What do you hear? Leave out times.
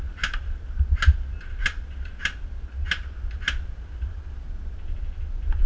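Airsoft guns firing single shots.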